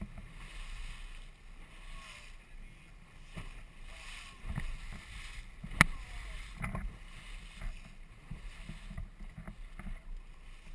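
Small outboard motor driving an inflatable boat under way, with water rushing and splashing from the hull and wake. A single sharp knock about six seconds in.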